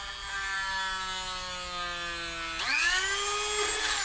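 Dremel rotary tool running with a steady whine, its pitch sagging slightly. About three seconds in the bit bites into the plastic airsoft piston, widening the cutout for the piston head, and the pitch dips and climbs back. Near the end the tool starts to wind down.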